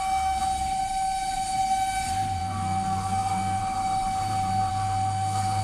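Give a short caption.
Fire engine siren sounding a steady, unbroken tone while the truck runs to a call. Over it, a lower drone and a rapid higher pulsing come and go several times.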